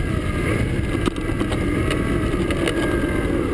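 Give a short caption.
Radio-controlled T-28 Trojan model warbird's engine and propeller running as the plane taxis on asphalt, with a heavy rush of prop wash over the wing-mounted microphone.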